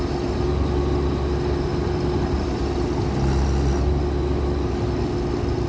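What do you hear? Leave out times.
Service truck engine running steadily under load, driving the underhood VMAC Multifunction hydraulic system that powers the truck-mounted crane as its boom is raised; a constant low hum.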